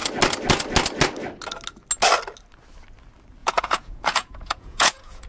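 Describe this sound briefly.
Typhoon Defense F12, a gas-operated semi-automatic 12-gauge AR-pattern shotgun, firing in rapid strings of shots with short pauses between the strings.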